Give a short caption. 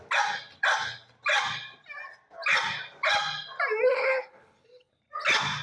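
Dog barking repeatedly, about a dozen sharp barks.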